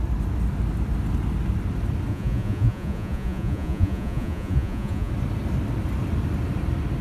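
Steady low rumble inside a jet airliner's cabin during the landing roll on the runway.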